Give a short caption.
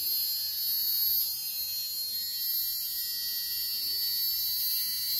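Hot Wheels Sizzlers toy car's tiny battery-powered electric motor running flat out with its wheels spinning free in the hand, a steady high-pitched whine.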